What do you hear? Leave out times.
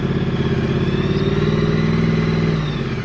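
Triumph Street Twin's parallel-twin engine running at low revs.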